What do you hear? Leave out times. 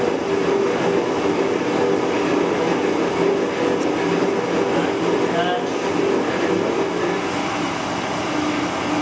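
Metal shaper running and taking a cut across the angle plate's seat with a single-point tool.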